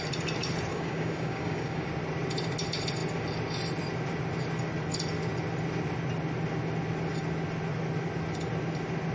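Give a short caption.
Steady fan hum, with scattered light clicks and rattles from a metal inoculation loop working wheat grain inside a glass bottle during spawn inoculation.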